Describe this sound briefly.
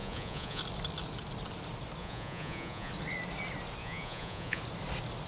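Fishing reel clicking in fast runs while a hooked catfish is played on a heavily bent rod.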